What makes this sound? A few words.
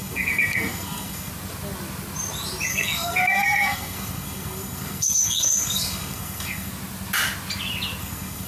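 songbird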